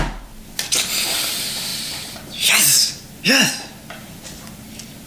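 A man's excited wordless vocal outbursts: a sharp thump and a quick run of breathy bursts near the start, then two short loud cries about two and a half and three seconds in.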